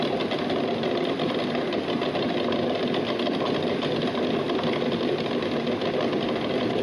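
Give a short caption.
Eggs at a rolling boil in a stainless steel pot: steady bubbling of the water with a fast, continuous rattling as the eggs jostle against the pot.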